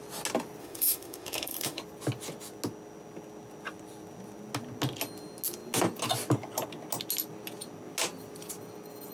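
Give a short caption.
Irregular sharp metallic clicks and clinks as parts of a Vittorazi Atom80 reduction gearbox are handled in a bench vise and a torque wrench is worked on its bolts. The clicks come in two clusters.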